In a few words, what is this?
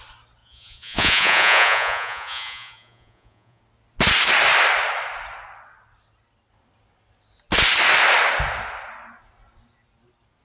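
rifle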